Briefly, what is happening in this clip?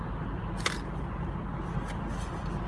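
Steady road and engine drone inside a car cruising on a highway, with a few faint, brief ticks here and there.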